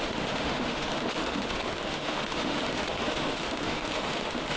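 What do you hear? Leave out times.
Steady rain falling on window glass, with a few louder drop taps now and then.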